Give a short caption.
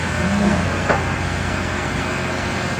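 Diesel engine of a Caterpillar tracked excavator running.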